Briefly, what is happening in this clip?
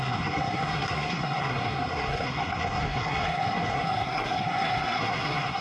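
Sprint car engine heard on board, running at a slow steady pace under a yellow-flag caution.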